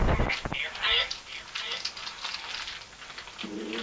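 A heavy, muffled thump with a few clicks near the start, then faint low voices and whispering. A steady humming tone begins shortly before the end.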